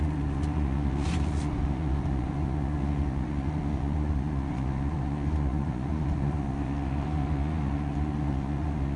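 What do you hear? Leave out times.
Volvo FH 500 truck's 13-litre six-cylinder diesel running steadily while driving, with a constant low rumble of engine and road noise.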